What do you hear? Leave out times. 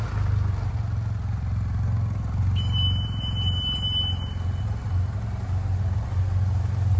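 SYM TL 508 maxi-scooter's parallel-twin engine running, with a steady low hum throughout.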